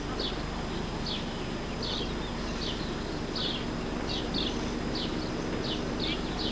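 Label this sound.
chirping animal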